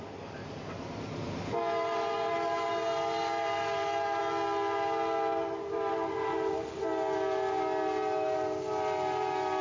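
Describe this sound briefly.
CSX GE C40-8W freight locomotive horn blowing.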